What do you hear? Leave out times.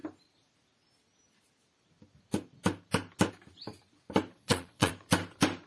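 Small hammer tapping on a nail against thin plastic trays.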